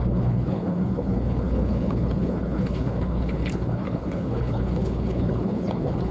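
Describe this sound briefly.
A steady low mechanical hum, with faint scattered clicks of cats crunching dry kibble.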